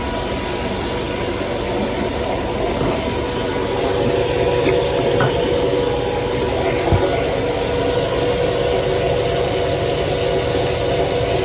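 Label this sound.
machine hum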